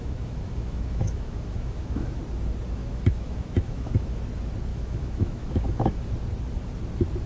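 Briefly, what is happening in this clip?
A handful of small irregular clicks and taps as a meter test probe tip is worked against a coil's fine lead wire and solder lug, over a low steady hum.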